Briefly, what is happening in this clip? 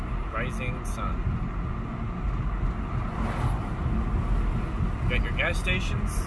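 Steady road and engine noise heard inside a moving car's cabin, a low, even rumble of tyres on asphalt.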